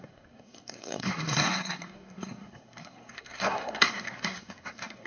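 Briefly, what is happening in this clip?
Plastic toy truck being handled and moved on a wooden floor: scattered clicks, scrapes and rattles.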